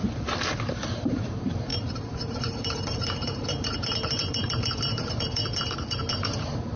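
Wooden stir stick stirring coffee in a double-insulated stainless steel tumbler, faintly clinking against the inside wall in a quick run of light clicks that starts about one and a half seconds in and stops near the end, after a few scattered light knocks.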